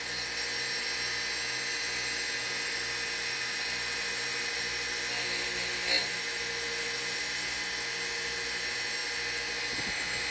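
Surface grinder running steadily, its wheel spinning with an even whine and hum. Around four seconds in and again from five to six seconds, the end mill's flute lightly touches the grinding wheel, a brief high-pitched sound that is loudest just after six seconds.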